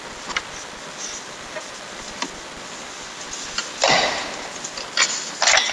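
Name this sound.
pencil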